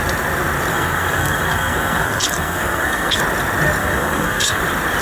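Caged finches giving a few short, high chirps, three in the second half, over a steady hiss.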